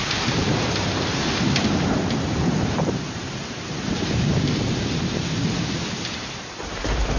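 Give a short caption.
Heavy rain falling steadily, with long low rolls of thunder swelling and fading several times.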